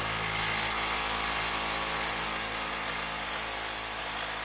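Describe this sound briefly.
Electric jigsaw cutting through a cured fibreglass sheet.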